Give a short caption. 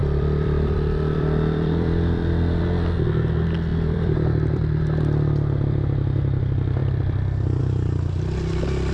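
Dirt bike engine running while riding, its pitch climbing and dropping several times as the throttle is rolled on and off through the gears.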